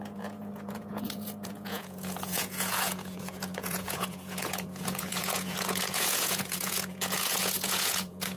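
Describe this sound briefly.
Hands crinkling and tearing the thin plastic wrapper of an ice-cream cone, in dense irregular bursts of crackling.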